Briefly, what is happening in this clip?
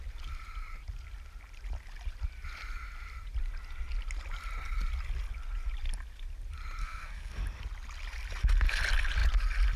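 Muffled water sloshing and rumbling around a camera bobbing at the sea's surface beside dive boats.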